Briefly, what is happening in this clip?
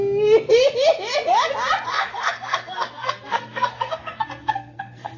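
A woman's voice holds one long note.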